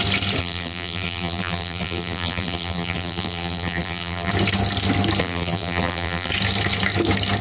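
Bay leaves and green cardamom pods frying in oil in an aluminium pan over a gas burner: a steady sizzling hiss, with a steady low hum underneath.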